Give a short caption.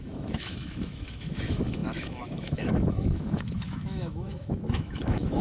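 Wind buffeting the microphone as a steady low rumble, with scattered short knocks.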